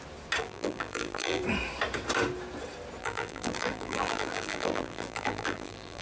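Irregular metal clicks, knocks and scraping from an old outboard's corroded tiller and throttle linkage being forced back and forth, starting about half a second in, with two sharp clacks about one and a half and two and a half seconds in. The linkage is binding, which the mechanic takes for a bunch of corrosion underneath hitting the side.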